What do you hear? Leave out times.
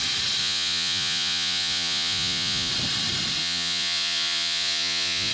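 Zip-line trolley pulleys running along the steel cable, a steady loud whir with wind rushing over the microphone.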